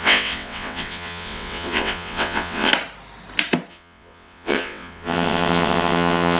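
Capsule coffee machine, a Nescafé Dolce Gusto, brewing into a travel mug: its pump buzzes loud and steady from about four and a half seconds in, then cuts off suddenly. Before that come scattered clicks and knocks from handling the machine and capsule.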